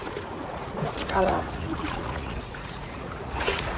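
Steady wind and sea noise around a small boat on choppy water, with a brief faint voice about a second in and a short rush of noise near the end.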